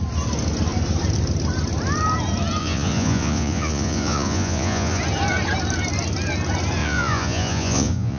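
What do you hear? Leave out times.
Classic cars' engines rumbling steadily as they creep past at close range, with a crowd's voices and calls over them.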